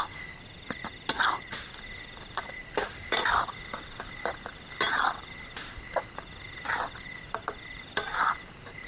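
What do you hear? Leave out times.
Crickets chirring steadily in a night forest, with scattered clicks and short scrapes from a cooking pot and utensils at a campfire.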